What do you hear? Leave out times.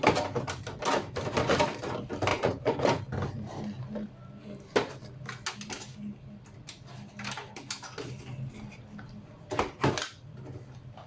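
Irregular clicks, taps and knocks of a Dell desktop motherboard being handled and seated into a metal computer case, board and parts clattering against the chassis, over a low steady hum.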